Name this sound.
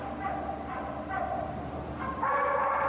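dog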